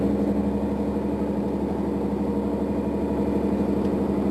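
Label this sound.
bus engine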